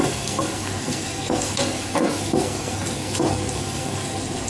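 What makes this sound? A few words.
sautéing onion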